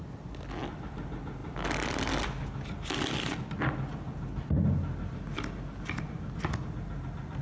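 A deck of playing cards being shuffled and handled by hand: two short riffling rustles about two and three seconds in, then a sharp knock near the middle, the loudest sound, followed by a few light clicks of the cards.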